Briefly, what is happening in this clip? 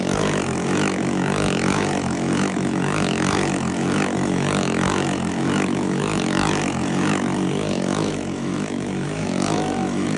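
Small motorcycle engine revving.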